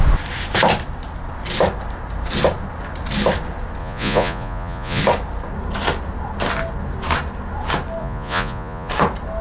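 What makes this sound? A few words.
knife chopping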